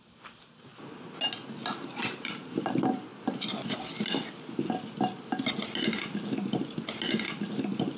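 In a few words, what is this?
pepper mill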